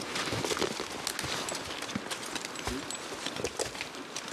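Belgian draft horses in harness stepping and shifting about on dry fallen leaves: scattered crunching and sharp clicks, with a brief hiss at the very start.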